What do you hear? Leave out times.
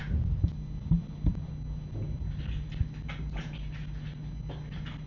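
Oranges being cut and hand-squeezed: scattered knocks of a knife on a cutting board and handling sounds over a steady low hum.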